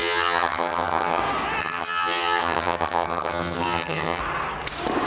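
Three hard strikes in a taekwondo demonstration, about two and a half seconds apart, each a sharp crack with a short ringing tail, with voices shouting between them.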